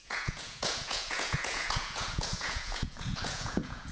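Applause: many hands clapping at once, starting about a third of a second in and continuing steadily, at the close of a lecture presentation.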